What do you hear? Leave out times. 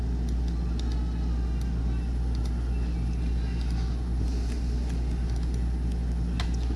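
A steady low hum under constant background noise.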